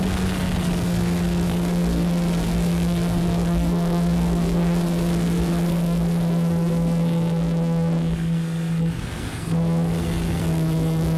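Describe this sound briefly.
Bixler 2 RC plane's electric motor and pusher propeller running steadily, loud and close, under heavy wind rush, as picked up by the onboard camera in flight.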